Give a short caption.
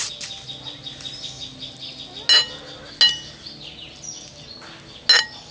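Metal spatula scraping and clinking against a metal pan and a ceramic plate as cooked greens are served out.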